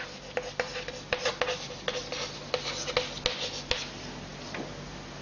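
Chalk writing on a chalkboard: an irregular string of short taps and scratches as a word is written out.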